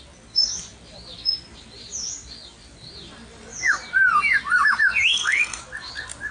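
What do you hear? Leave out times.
White-rumped shamas calling: clusters of sharp, repeated high chirps and whistled notes that sweep upward, with short quiet gaps between the flurries.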